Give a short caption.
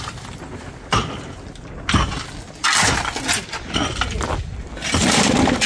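Shovels scraping and digging into loose stone and concrete-block rubble, with stones clattering. A few sharp knocks come first.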